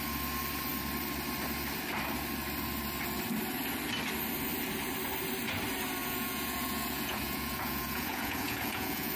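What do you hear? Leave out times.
Komatsu PC195 hydraulic excavator's diesel engine running steadily while the machine digs, with a few sharp knocks.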